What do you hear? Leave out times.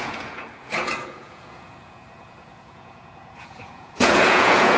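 Body-shop tool work on a truck roof in a string of short pieces.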